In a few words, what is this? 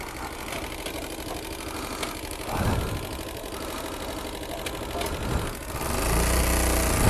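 ATV engine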